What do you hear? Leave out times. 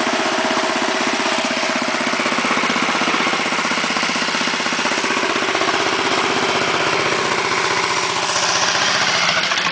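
Small garden-tractor engine of a Wheel Horse garden tractor running steadily.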